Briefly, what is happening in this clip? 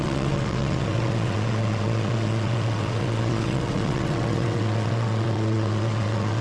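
Riding lawn mower engine running steadily at a constant speed, with a deep even hum.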